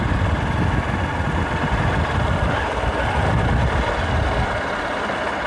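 Motorcycle riding slowly along a dirt track: a steady low rumble of engine and road noise.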